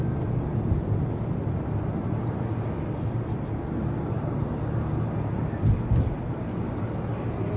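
Steady engine hum and road noise heard from inside a moving vehicle, a low drone, with two short thumps about five and a half seconds in.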